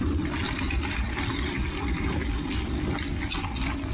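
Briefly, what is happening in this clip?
Bicycle riding on studded tyres.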